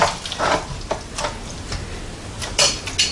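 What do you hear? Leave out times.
Knife and fork scraping and clinking against a metal roasting pan while slicing a roast pork loin, in a string of short, irregular strokes.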